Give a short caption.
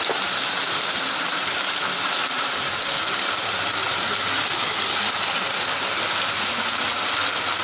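Masala- and rice-flour-coated bombil (Bombay duck) pieces sizzling steadily as they deep-fry in hot oil, with scattered small pops.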